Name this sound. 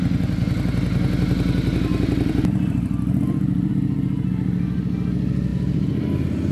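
motorcycle exhaust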